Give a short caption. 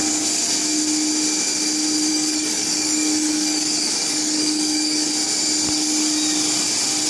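Two motor-driven alternator sets running steadily.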